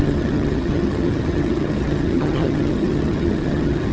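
Steady low background hum with no clear events, of the kind left by a room fan, an air conditioner or the recorder's own noise.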